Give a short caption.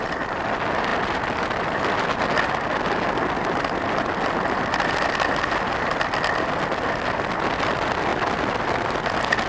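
Trek 4900 mountain bike rolling down a gravel road: a steady crunch of the tyres on gravel with the bike rattling, and a few sharp knocks over bumps.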